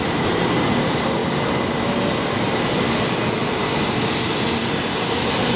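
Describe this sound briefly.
A 700 series Shinkansen pulls out of the station and runs past along the platform, picking up speed. Its motor whine glides slowly in pitch over a steady rolling rush, with two spells of louder hiss.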